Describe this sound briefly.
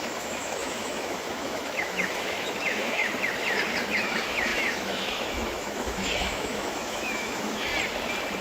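Shallow river water flowing over granite stones: a low, steady rush.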